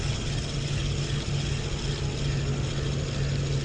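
Steady low machine drone, unchanging in pitch, over an even background hiss.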